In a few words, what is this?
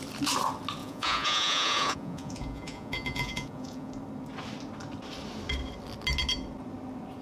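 spoon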